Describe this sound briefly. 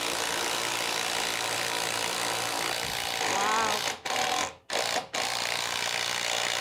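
Two 12-volt impact drivers, a DeWalt and a Milwaukee M12 Fuel Surge hydraulic impact driver, hammering screws in side by side in a race.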